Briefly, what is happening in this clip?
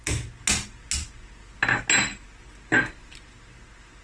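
Boiled crab shell cracking and snapping as a leg is broken and peeled apart by hand.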